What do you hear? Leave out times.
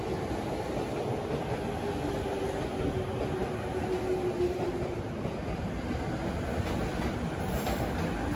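Yellow-striped Chūō-Sōbu Line local electric commuter train running along a sharply curved platform and pulling away, with a steady rumble.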